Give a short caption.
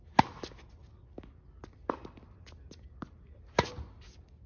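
Tennis rally.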